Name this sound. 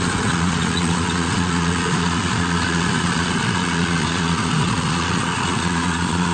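combine harvester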